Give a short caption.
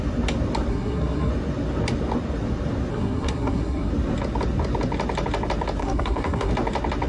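Relays of a Sonoff 4CH Rev2 Wi-Fi smart switch clicking: a few single clicks.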